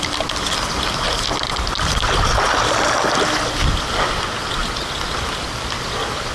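Spinning reel being cranked to reel in a hooked trout: a few sharp clicks in the first two seconds, then a faint steady rustle.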